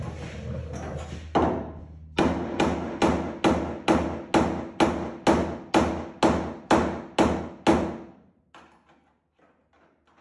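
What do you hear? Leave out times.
Hammer blows on the sheet-metal cab of a 1986 Ford F150: handling clatter over a low hum, one hard strike.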